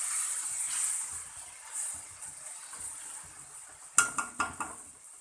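Hot liquid sizzling on roasted semolina in a wok: a loud hiss for about a second and a half that then fades. Near the end a spatula stirring and knocking several times against the wok.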